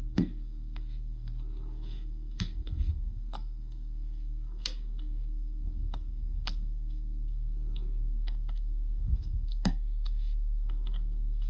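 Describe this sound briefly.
Diamond-painting drill pen tapping square resin drills onto the sticky canvas.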